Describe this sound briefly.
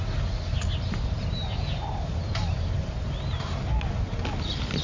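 Small birds chirping in quick repeated series over a steady low background rumble, with a few faint clicks.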